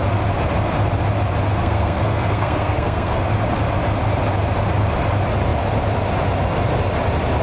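Steady, loud in-flight cabin noise inside a KC-135 Stratotanker's boom operator station: a constant low hum under an even rushing of engine and airflow noise.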